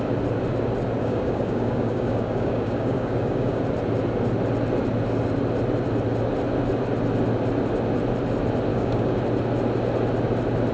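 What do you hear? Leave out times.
Steady in-cabin noise of a car cruising at freeway speed: tyre and road roar with a constant low engine drone, unchanging throughout.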